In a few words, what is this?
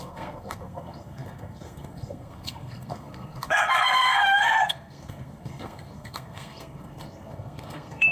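rooster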